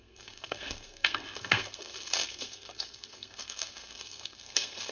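Plastic wrapping crinkling and rustling as it is handled, with several sharp crackles along the way.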